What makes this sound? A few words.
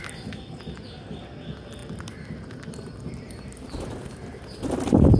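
parakeet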